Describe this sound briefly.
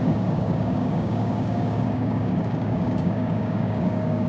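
Triumph GT6's straight-six engine heard inside the cabin, running steadily under way.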